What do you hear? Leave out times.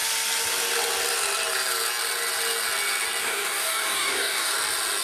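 Electric angle grinder with an abrasive cutoff wheel cutting steel plate: a steady grind.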